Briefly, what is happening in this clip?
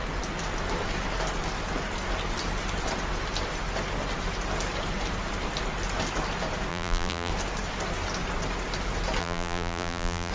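Steady rain falling, with a constant hiss and many individual drops ticking on surfaces close by.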